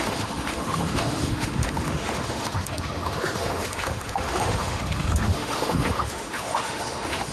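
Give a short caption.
Kayak paddle strokes on calm water: uneven splashing and dripping as the blades dip and lift, with water trickling along the hull.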